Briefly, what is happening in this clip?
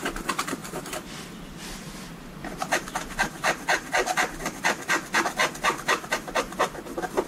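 Wooden stick scratching the black coating off scratch-art paper in several runs of quick, short strokes with brief pauses between them.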